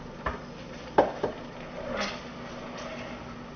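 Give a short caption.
A utensil stirring onion in melted butter in a stainless-steel saucepan, knocking and clinking against the pot's metal sides several times.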